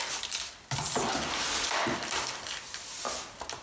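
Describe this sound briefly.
Cardboard shipping box being opened by hand: packing tape cut and pulled, and the cardboard flaps lifted, with a series of sharp knocks, scrapes and rustles.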